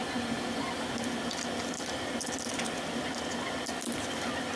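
Small scissors snipping a sheet of nail-art stickers, with light clicks and crinkles of the sticker sheet being handled; the sharpest snip comes about three and a half seconds in. A faint steady hum runs underneath.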